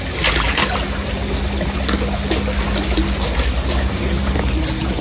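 Water trickling steadily over a low steady hum, with a few sharp clicks and knocks about half a second in and again around two to three seconds in, as a caught pomfret is handled over a landing net.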